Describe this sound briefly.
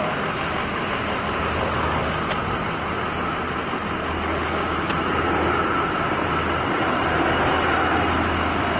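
Fire trucks driving past on a road, engine and tyre noise with an uneven, pulsing rumble.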